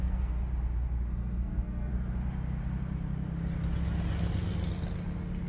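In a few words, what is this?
car engine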